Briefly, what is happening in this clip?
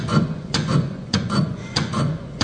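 Manual rotary microtome being cranked to cut sections from a paraffin tissue block.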